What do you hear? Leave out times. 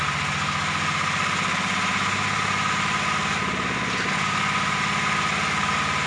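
Diesel engine of a homemade ledok dump truck idling steadily, with a steady high whine over its low hum.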